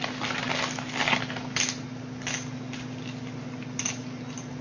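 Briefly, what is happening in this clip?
Clear plastic bag crinkling in irregular soft crackles as a small screwdriver set is pulled out of it. A faint steady low hum runs underneath.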